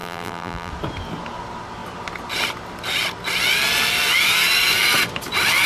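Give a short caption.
Cordless drill drilling a hole into a plastic kayak to mount a stabilizer arm base. A few short blips of the trigger come first.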